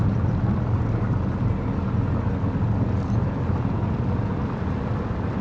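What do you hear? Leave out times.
Diesel engine of a small cargo vessel running steadily as it passes, a low, even hum.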